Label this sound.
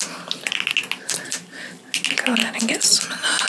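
spray bottle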